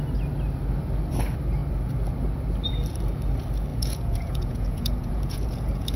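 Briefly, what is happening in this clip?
Small waves lapping gently at a pebble shore: faint scattered ticks and clicks of water among the stones over a steady low rumble.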